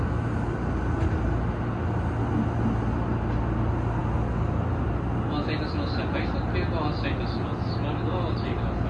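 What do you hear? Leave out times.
Steady low hum and background noise inside the driver's cab of an Odakyu 8000 series electric train standing at a platform, while the train alongside pulls out.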